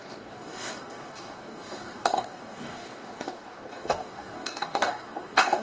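Spark plug wire boots and a distributor cap being handled as the wires are moved onto the new cap, giving scattered short clicks and snaps of plastic and rubber. Near the end comes a quick run of sharper clicks.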